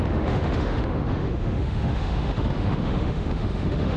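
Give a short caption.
Heavy wind buffeting the microphone at riding speed, over a Honda CB650R's inline-four engine running steadily.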